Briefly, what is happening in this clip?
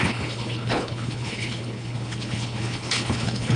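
Small Pomeranian–Yorkie cross puppies moving about and being handled: scattered soft taps and scratches of paws and hands on the pad and pen floor, with a few short higher sounds, over a steady low hum.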